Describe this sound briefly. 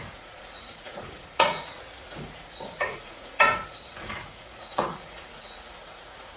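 Wooden spatula stirring wet chopped beans and carrots in a stainless steel pan, with about eight irregular scrapes and knocks against the pan, some ringing briefly.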